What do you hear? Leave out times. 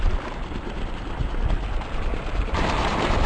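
Wind buffeting the microphone in low rumbling thumps over a steady hiss, with a hooked trout splashing at the surface.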